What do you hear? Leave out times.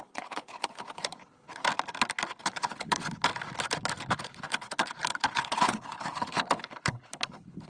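Kitchen scissors cutting through the thin, soft wall of a large plastic bottle, the plastic crackling and crinkling as it is cut and flexed.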